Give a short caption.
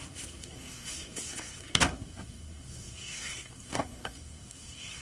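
Clear plastic sleeve pages of a binder being handled and turned.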